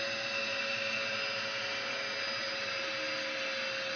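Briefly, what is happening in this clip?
Red bagless upright vacuum cleaner running steadily with a high whine as it is pushed over carpet.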